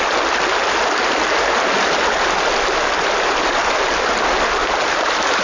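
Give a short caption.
Mountain river flowing: a steady loud rush of water.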